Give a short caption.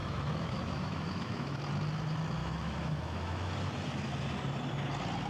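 Large truck driving past on the road.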